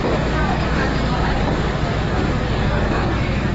金山區大同里, New Taipei City - Walking through the traditional market
Walking through the traditional market
Sony PCM D50+ Soundman OKM II